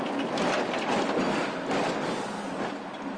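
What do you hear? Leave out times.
Hong Kong double-decker tram running along its street track, heard from the upper deck: a steady rumble and rattle of wheels on the rails with a motor hum.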